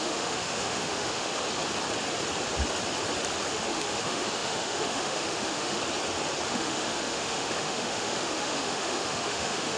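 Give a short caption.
River water rushing steadily, a constant even noise of flowing water.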